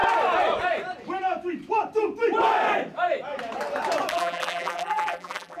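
A group of men shouting together in a team huddle, many voices at once in a loud rallying cry, with sharp claps breaking in during the second half before it tails off.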